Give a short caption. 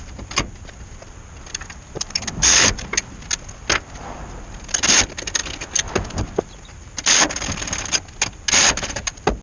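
Irregular metallic clinks, knocks and clatters of small metal parts and tools being handled, over a faint steady high whine.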